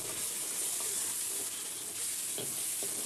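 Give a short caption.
Manchurian balls sizzling in hot oil and sauce in a steel wok, a steady frying hiss, as a steel ladle stirs them.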